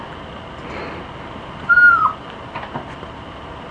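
A Yorkshire terrier gives one short, high whine about halfway through that holds its pitch and then drops away. It is a frustrated whine at a butterfly it cannot reach. A few faint clicks follow.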